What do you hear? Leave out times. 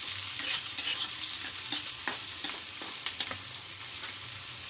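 Chopped onions sizzling in hot oil in a non-stick frying pan as they are lightly fried.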